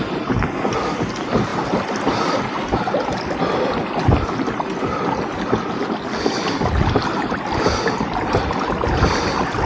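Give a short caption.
Lake water splashing and rushing along the hull of a Hobie fishing kayak under way, with irregular soft slaps of water against the hull and wind buffeting the microphone.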